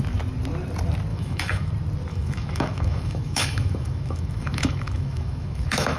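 A metal ladle stirring a pot of soup, clinking against the metal pot: a handful of sharp knocks spaced a second or so apart, the loudest near the end, over a steady low rumble.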